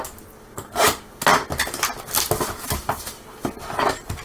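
Trading cards and their cardboard packaging being handled: a run of short rustles and flicks as cards are slid and turned over, with one sharper click about one and a half seconds in.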